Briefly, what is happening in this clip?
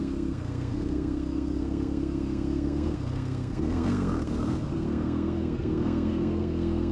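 2006 Yamaha Raptor 700R's single-cylinder four-stroke engine running as the quad is ridden, held at a steady pitch.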